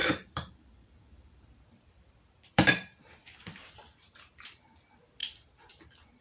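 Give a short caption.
A few sharp knocks and light clicks and clinks from things being handled.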